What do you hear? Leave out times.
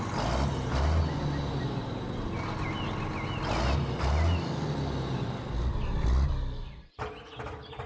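Heavy vehicle engine sound, like a truck or tractor diesel, running steadily with hisses and low thumps.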